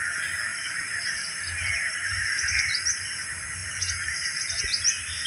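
Several quick, high bird chirps about two and a half to four and a half seconds in, over a steady high hiss of outdoor background. No calls from the elephants are heard.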